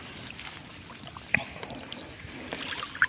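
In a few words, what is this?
water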